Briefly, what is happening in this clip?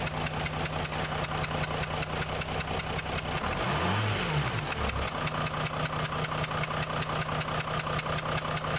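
A few knocks and a short beep.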